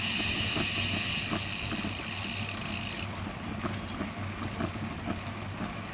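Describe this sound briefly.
Road bike riding along a bridge deck: wind buffeting the microphone over steady tyre and road noise, with gusty thumps.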